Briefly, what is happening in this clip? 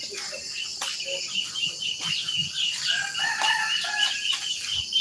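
Chickens clucking and calling.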